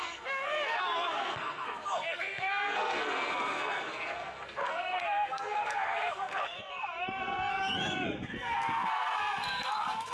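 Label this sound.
shouting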